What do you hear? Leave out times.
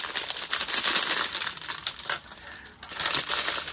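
Clear plastic cellophane bag crinkling in the hands as it is handled and opened and its contents tipped out. The crackling is irregular.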